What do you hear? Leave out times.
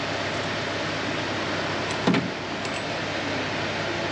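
Steady rushing background noise.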